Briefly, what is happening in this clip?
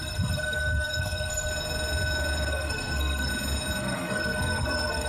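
Trackside railway warning alarm ringing in one steady, unbroken tone: the signal that a train is due to pass. A few low thumps sound under it.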